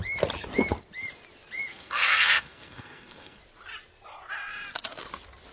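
Blue-and-gold macaw calling: four short arched notes about half a second apart, then a loud harsh squawk a little after one and a half seconds in, and a rougher call near the end.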